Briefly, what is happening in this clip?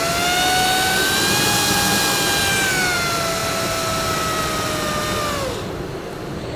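BTMETER BT-100 vane anemometer's impeller spinning in the air blast from a ceiling vent, a steady whine over the rush of air from the Coleman basement air conditioner's blower running on low.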